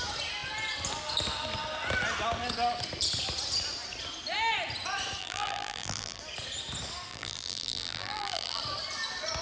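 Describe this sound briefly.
Youth basketball game in a gym: a basketball bouncing on the court under voices of players and spectators calling and shouting.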